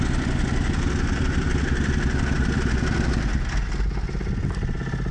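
Vibratory rammer (jumping-jack compactor) running, its small engine and stamping foot pounding in a fast, even rhythm as it compacts clay backfill. The sound eases off a little about three and a half seconds in.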